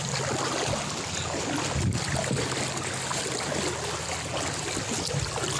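Kayak paddles dipping and splashing in river water, with two dull thuds a little over one and a half seconds in.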